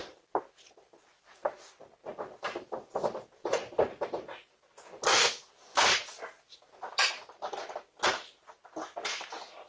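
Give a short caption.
A run of irregular sharp knocks, clatters and bangs.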